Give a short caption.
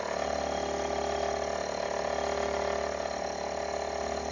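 Metalworking machine tool running steadily, a gear-driven mill or lathe machining a part, with a whine of several steady tones.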